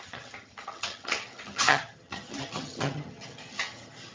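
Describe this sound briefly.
Irregular knocks and clatters of household objects being handled and set down.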